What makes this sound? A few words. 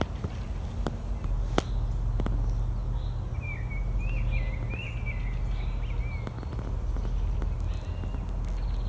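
songbird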